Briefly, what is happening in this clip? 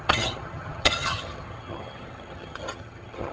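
Flat metal spatula stirring and scraping a dry roasted flaxseed-flour mixture in a steel kadhai, with a half-dozen irregular sharp clinks of the spatula against the pan over a low steady hum.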